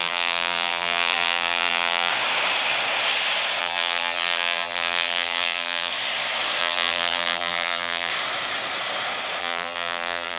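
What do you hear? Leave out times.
Jet engines running at taxi power on an airport apron.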